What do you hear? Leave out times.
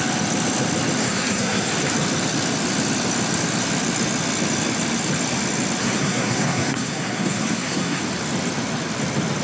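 Steady drone of a motor launch's outboard engine running along behind a rowing single scull.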